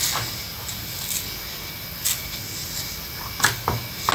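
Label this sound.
handling noise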